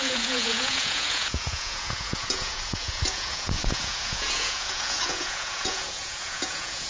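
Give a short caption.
Capsicum, tomato and green chillies frying in oil in a metal kadai, sizzling steadily, while a metal spatula stirs them with frequent sharp clicks and a few heavier knocks against the pan.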